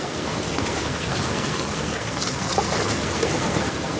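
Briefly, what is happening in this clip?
Ocean surf washing onto a beach: a steady rush of waves.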